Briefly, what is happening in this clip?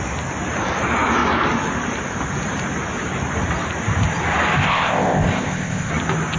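Steady rush of outdoor noise that swells louder a few times, with a few sharp clicks.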